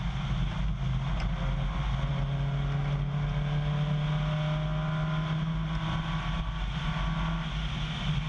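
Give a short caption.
Rally car engine at full stage pace on a gravel road, repeatedly climbing in pitch and dropping back as it accelerates and shifts gears, over constant tyre and gravel noise.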